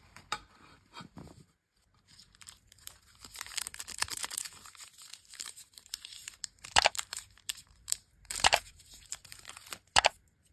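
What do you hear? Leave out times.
A crinkly plastic chocolate-bar wrapper being rustled and torn open by hand.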